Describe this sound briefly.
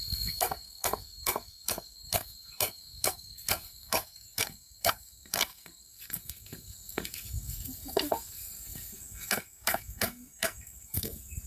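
Claw hammer driving nails into a wooden board.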